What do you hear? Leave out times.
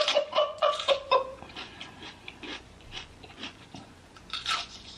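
Close-up eating sounds: biting and chewing food, with wet mouth clicks and smacks scattered throughout.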